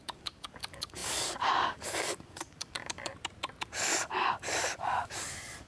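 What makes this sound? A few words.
breathing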